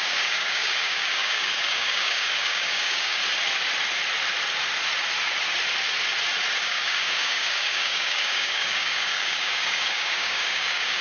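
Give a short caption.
Two battery-powered Plarail toy trains, a full-length E5 Hayabusa and E6 Komachi set, running together on plastic track. Their small motors, gears and wheels make one steady, unchanging noise.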